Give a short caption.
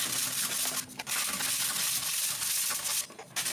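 A wooden ladle being scraped smooth by hand with fast, rhythmic back-and-forth strokes, in several runs broken by short pauses, as its back is refined.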